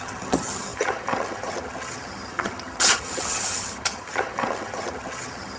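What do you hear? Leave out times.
Hands handling a sheet of material and pressing and rubbing it onto a large wooden board: scattered small taps, clicks and rustles.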